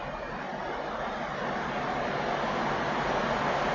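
Road traffic noise, an even rushing sound that swells gradually louder.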